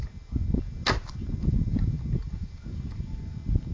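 A corrugated rubber boot being pushed and worked by hand onto a rod on a bare gearbox casing. Irregular rubbing and handling noise with small knocks, a short sharp sound about a second in and a louder thump near the end; the boot is a tight, difficult fit.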